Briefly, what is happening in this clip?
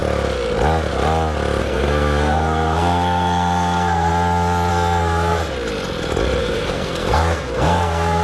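Small SYX Moto 50cc two-stroke pit bike engine revving under way, its pitch rising and falling with the throttle several times.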